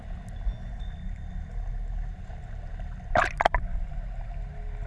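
Underwater sound picked up by a scuba diver's camera: a steady low rumble of water, with a short loud burst of bubbling gurgles about three and a half seconds in, as from the diver's exhaled regulator bubbles.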